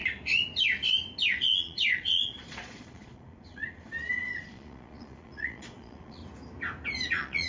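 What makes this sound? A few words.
songbird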